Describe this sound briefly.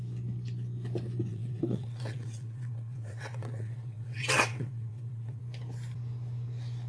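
Boxer puppies and their mother snuffling and scuffling about, a string of short sniffs and snorts.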